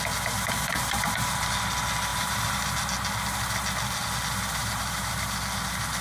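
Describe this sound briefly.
Engine running steadily at an even pitch.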